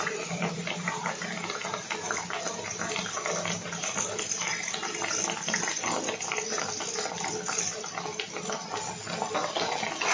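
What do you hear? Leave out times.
Chana dal vadas deep-frying in hot oil in a kadai: a steady, quiet sizzle with fine crackling as moisture boils out of the batter.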